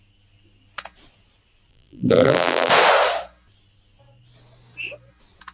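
Video-call audio: a sharp click about a second in, then a brief, loud burst of a voice coming through the call, cut off after about a second, and a few faint clicks near the end.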